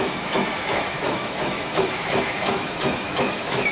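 Treadmill in use: the running belt and motor hiss steadily under a regular beat of running footfalls on the deck.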